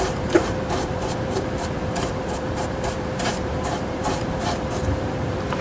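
Stiff-bristled paintbrush scrubbing over the plastic surface of a scale model in a quick, even run of short strokes, about three to four a second and faint. It is rubbing off a dried clay-based panel-line wash to leave streaks.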